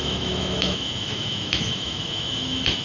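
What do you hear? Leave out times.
Diamond painting pen tapping round resin drills onto the sticky canvas.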